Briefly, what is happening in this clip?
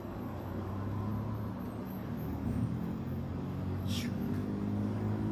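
A motor or engine running steadily with a low, even hum.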